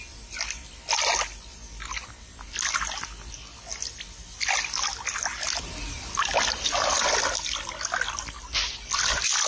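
Shallow muddy water splashing and sloshing in short irregular bursts as hands grope through it and legs wade in it.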